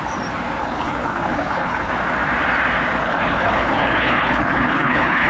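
Distant engine noise: a steady rushing sound that grows gradually louder.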